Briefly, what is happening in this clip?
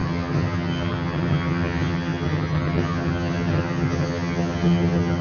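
Street traffic ambience.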